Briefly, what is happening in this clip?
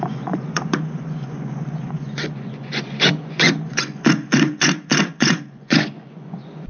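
Makita 18-volt cordless drill working screws into the poplar table frame.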